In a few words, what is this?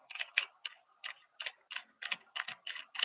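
clicks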